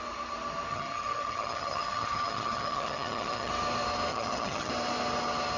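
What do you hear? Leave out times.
Tineco Floor One S5 wet-dry vacuum mop running with a steady motor whine.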